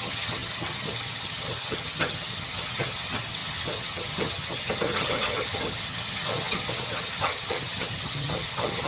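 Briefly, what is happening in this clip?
Chopped tomatoes and spices sizzling in hot oil in a kadai, stirred with a metal ladle that scrapes and clicks irregularly against the pan.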